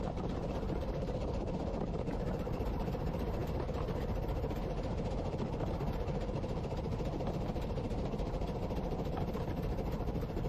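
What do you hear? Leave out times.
Steady running rumble of a 15-inch gauge steam train moving along the track.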